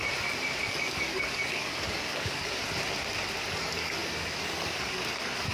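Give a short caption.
Steady rain falling.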